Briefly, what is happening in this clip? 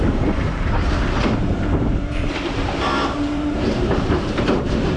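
Heavy machinery running steadily with a rattling clatter, and a low hum that comes and goes.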